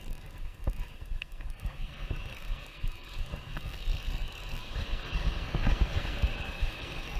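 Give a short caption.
Spinning reel being cranked to wind in a hooked fish, its gears whirring steadily, with wind buffeting the microphone and a few sharp knocks of handling.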